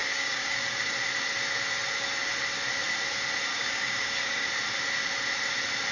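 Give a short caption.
Stepper motors of a CNC 3018 desktop engraver running in short start-stop moves as they carry the laser head over the workpiece, over a steady hiss.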